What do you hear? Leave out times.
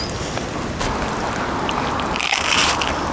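A person biting into and chewing pizza.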